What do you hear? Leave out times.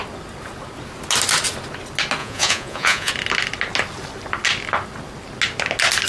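Silicone spatula scraping and tapping against the sides and bottom of a small stainless-steel saucepan while stirring milk tea to dissolve gelatin.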